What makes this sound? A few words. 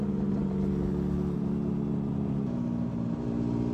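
motorcycle engine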